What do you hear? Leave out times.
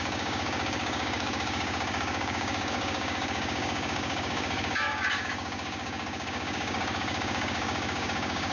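Diesel engine running steadily under load, driving a clay brick-making extruder.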